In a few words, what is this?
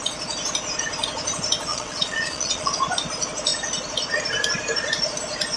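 milking machine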